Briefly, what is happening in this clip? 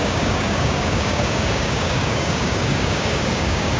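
Waterfall cascading over rock into a pool: a steady, even rush of falling water.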